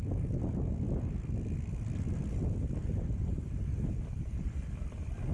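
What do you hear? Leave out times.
Wind buffeting a GoPro's microphone as it rides along on a moving bicycle, a loud, uneven low rumble.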